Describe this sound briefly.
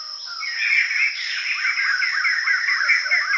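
Forest ambience.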